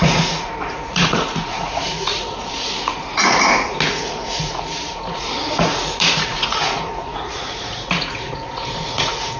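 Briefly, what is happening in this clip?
White plastic spoon stirring and folding chopped potato, onion and tomato into whipped yogurt in a plastic bowl: wet mixing and scraping with irregular knocks of the spoon on the bowl.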